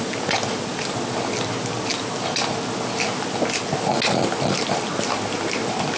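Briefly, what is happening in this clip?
Boston terrier licking another dog's mouth: faint, irregular wet smacks and clicks of tongue and lips, many times over.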